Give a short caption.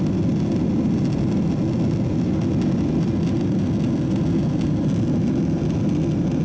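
Steady cabin noise inside a Boeing 767-400 during the climb after takeoff: an even, low rush of jet engines and airflow, with a faint steady whine above it.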